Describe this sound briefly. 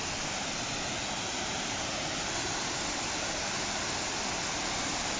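Steady rush of Hooker Falls, a wide, low waterfall pouring into the pool below.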